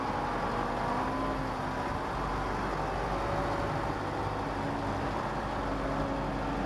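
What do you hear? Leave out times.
Diesel engine of a THACO dump truck revving hard in two long stretches, the revs climbing and holding.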